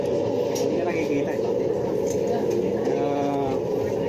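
Restaurant room noise: a steady hum with faint background voices and a few light clicks, and a drawn-out human voice sound in the last second.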